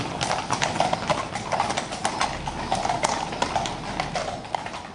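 Several horses' hooves clip-clopping on a paved street at a walk, a stream of irregular sharp clicks that fades near the end.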